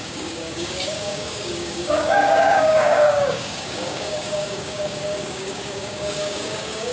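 A rooster crowing once: one long call about one and a half seconds in that drops in pitch as it ends.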